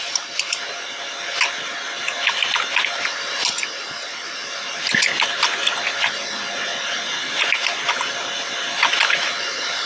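Typing on a computer keyboard: irregular keystrokes, some single and some in quick little runs, with pauses between, over a faint steady hiss.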